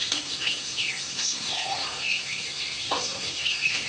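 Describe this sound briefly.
Small birds chirping in many short, quick calls, over a steady hiss of oil sizzling in a wok.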